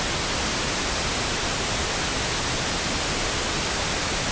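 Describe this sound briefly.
Pink noise test signal.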